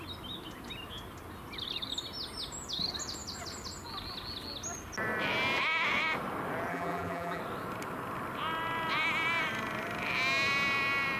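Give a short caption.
Waterbird chicks calling.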